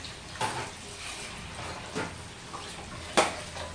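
Food frying in hot oil with a faint sizzle, broken by three sharp clinks of a utensil against the pan about a second and a half apart, the last the loudest.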